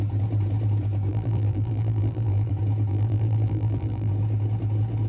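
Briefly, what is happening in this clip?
Turbocharged fourth-generation Chevrolet Camaro's engine idling.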